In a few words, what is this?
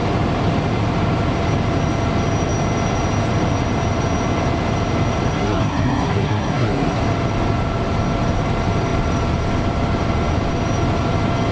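machinery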